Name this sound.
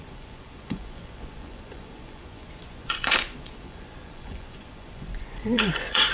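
scissors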